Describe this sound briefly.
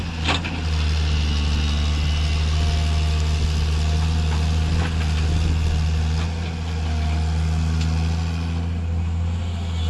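Tata Hitachi EX130 crawler excavator's diesel engine running steadily.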